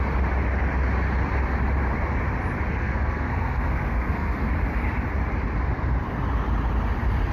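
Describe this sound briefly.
Steady road traffic noise, a continuous roar of passing vehicles.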